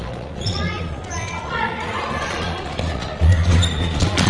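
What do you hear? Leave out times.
A futsal ball being kicked and thudding on a hardwood gym floor again and again during play, with voices calling out over it, in a large gym hall.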